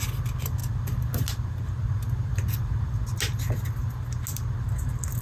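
Sticker backing paper being peeled off by hand: faint paper rustling with a few sharp ticks, and a louder crinkle of paper near the end.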